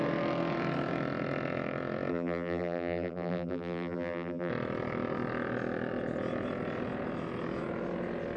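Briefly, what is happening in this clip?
Racing superbikes at full throttle.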